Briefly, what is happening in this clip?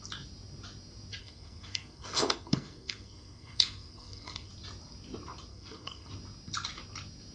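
Eating by hand: fingers mixing rice on a plate and mouth sounds of chewing and smacking, as scattered short clicks with a few louder smacks.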